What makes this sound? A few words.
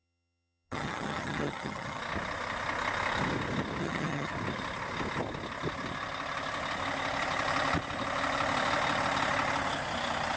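truck engine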